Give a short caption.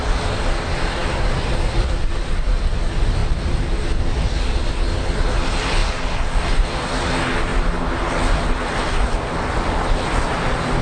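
Aircraft engines running with a steady drone of several held tones.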